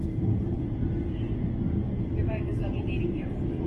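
Steady low rumble of an airliner cabin in flight, engine and airflow noise with a constant hum, and faint passenger voices in the background.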